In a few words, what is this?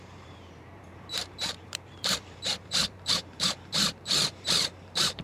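cordless drill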